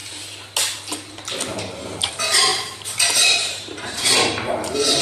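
Close-up eating sounds: wet chewing and lip-smacking on duck meat and rice, with fingers scraping and clinking on a steel plate. There is a sharp clink just under half a second in.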